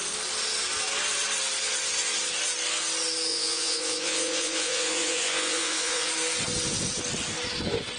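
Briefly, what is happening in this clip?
Handheld angle grinder running, grinding a forged steel antler with a steady, slightly wavering whine.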